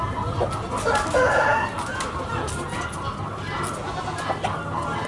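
A rooster crowing, loudest about a second in, with chickens clucking around it.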